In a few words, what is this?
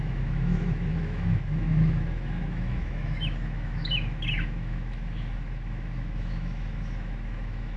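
budgie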